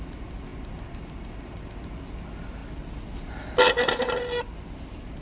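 White gel pen tip tapping dots onto drawing paper in quick, faint, irregular ticks while stippling. About three and a half seconds in, a short, steady-pitched toot sounds for under a second, louder than the tapping.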